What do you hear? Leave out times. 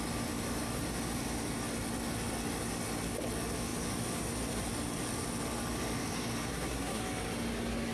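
Steady low hum and rumble of a supermarket's air conditioning and refrigeration.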